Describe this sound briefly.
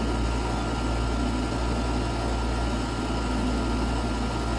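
Steady low hum with a light hiss and a faint constant high tone: background room noise, unchanging throughout.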